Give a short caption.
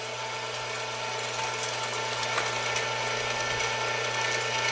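Electric meat grinder running steadily while seasoned pork is pushed through it, a steady motor hum and whine growing slightly louder as the meat is fed in.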